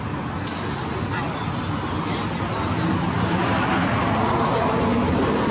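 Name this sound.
background noise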